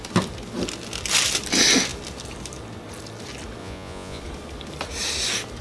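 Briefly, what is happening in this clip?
Aluminium foil crinkling and rustling in short, irregular bursts as food is scraped and pinched up off it.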